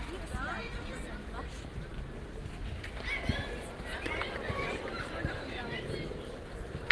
Lohmühlenplatz, Skater
Sat., 30.08.2008, 17:15
children, parents, kids skating
Berlin, 30 August 2008, 17:15